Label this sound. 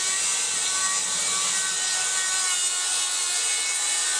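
circular saw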